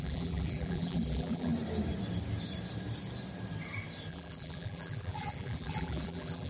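Crickets chirping in an even pulse, roughly three chirps a second, faint over a low background rumble.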